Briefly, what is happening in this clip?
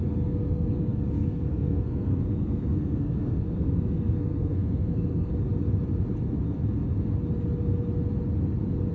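Jet airliner cabin noise on descent, heard inside the cabin from a seat over the wing.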